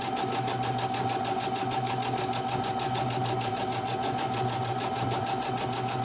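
Electric sewing machine stitching a seam through two layers of fabric: a rapid, even needle clatter over a steady motor whine.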